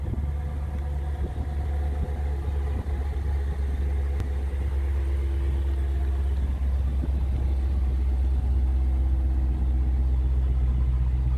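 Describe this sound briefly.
Dodge Challenger 392 Hemi's 6.4-litre V8 idling with a steady low burble.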